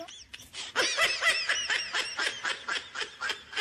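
Laughter: a long run of quick, even ha-ha pulses, about five a second, starting about a second in.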